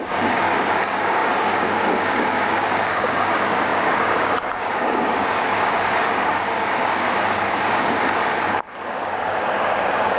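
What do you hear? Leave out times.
Single-engine light aircraft's piston engine running steadily at idle, heard from inside the cockpit as a dense, even drone.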